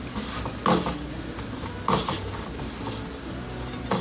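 Metal mixing bowl clinking and knocking three times, about a second in, about two seconds in and near the end, as dough is mixed in it by hand.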